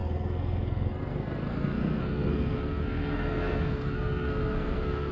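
Bajaj Pulsar NS200 motorcycle's single-cylinder engine running steadily at cruising speed, mixed with wind and road noise over the microphone.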